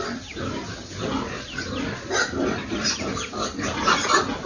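A crowd of pigs grunting and squealing over one another in a pen, in short irregular calls, loudest about four seconds in.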